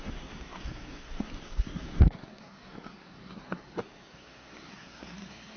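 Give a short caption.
Steady rain falling.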